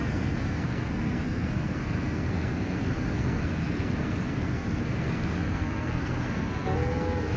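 Steady drone of a light aircraft's engine with rushing wind noise, heard from the camera aircraft in formation flight.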